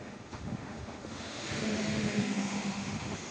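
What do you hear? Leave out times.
Traffic on a slushy street with wind on the microphone.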